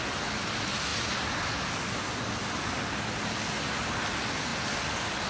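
Steady outdoor background noise: an even hiss over a low rumble, with no distinct event apart from a faint click near the end.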